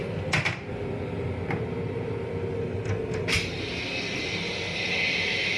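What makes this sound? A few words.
toilet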